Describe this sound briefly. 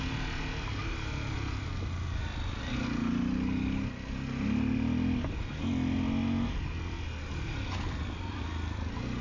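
Off-road motorcycle engine running for the whole stretch, its revs rising and falling again and again as the throttle is opened and closed.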